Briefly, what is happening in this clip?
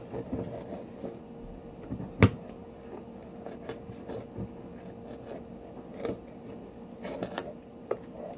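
Serrated steel knife blade scraping and clicking irregularly against a large pearl oyster's shell as it is worked in between the valves to cut the adductor muscle (the "tendon"), which is hard to cut.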